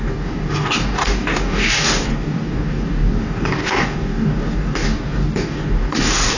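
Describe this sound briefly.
A Xiaomi Mi 8 cardboard retail box being opened by hand: soft scrapes and rustles of the lid and inner card sleeve, with a few sharp clicks as the phone is lifted from its tray.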